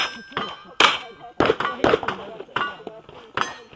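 Rifle shots fired at steel buffalo-silhouette targets, each crack followed by the ring of the struck steel, about one a second with a couple in quicker succession.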